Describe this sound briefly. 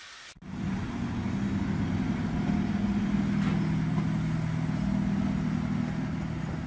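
Steam locomotive Gr625 hissing steadily as it vents steam at a standstill.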